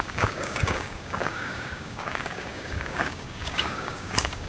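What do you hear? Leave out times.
Footsteps on a gravel path: an irregular run of short crunches and clicks.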